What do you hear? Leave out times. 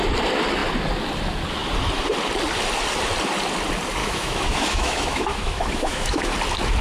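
Small sea waves washing against a rocky shore, with wind buffeting the microphone in low gusts.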